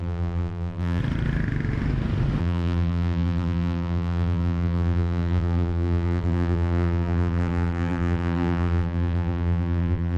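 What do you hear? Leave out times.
Heavy, slow-moving road traffic: many car, bus and motorcycle engines running together in a dense rumble.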